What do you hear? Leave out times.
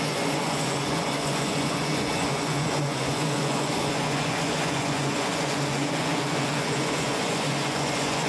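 Aircraft engines running on a carrier flight deck: a steady, loud drone with a high whine on top.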